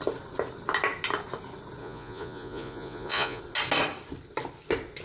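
Cooking utensils clinking and knocking against a pot in a string of irregular knocks, the loudest pair about three and a half seconds in.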